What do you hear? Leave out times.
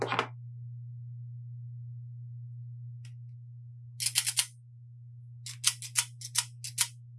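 Parchment paper rustling as it is laid into a metal baking tray.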